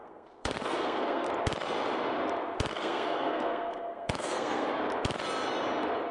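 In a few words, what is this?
machine pistol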